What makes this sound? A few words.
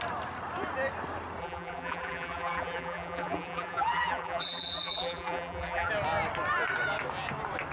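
whistle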